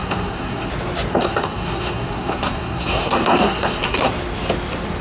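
Flexible reflector sheet rustling and clicking as it is pressed and slid by hand into the groove of a ceiling light fixture, with a cluster of louder scrapes about three seconds in.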